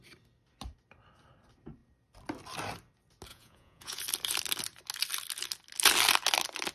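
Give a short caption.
Wrapper of a 2021-22 Upper Deck MVP hockey card retail pack being torn open and crinkled by hand.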